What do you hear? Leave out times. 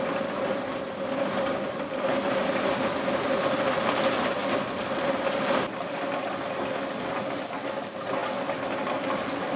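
Heavy rain pouring down, a dense rapid patter of drops ticking on hard surfaces.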